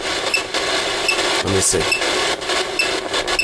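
Static-like hiss and crackle from a ghost-hunting phone app. Faint high blips come through it every half second to second.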